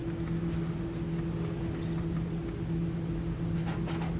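Steady low hum of room tone, with a few faint scratchy strokes of a paintbrush on canvas about halfway through and again near the end.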